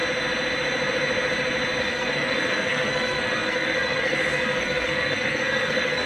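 CNC lathe running with its spindle turning, a steady whine over an even hiss, as the tool takes a light turning pass on the bar.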